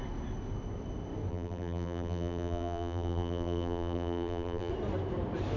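Electric tram at a stop close by, its running gear and electrics giving a steady low rumble with a thin steady high whine over it. A brief hiss comes near the end.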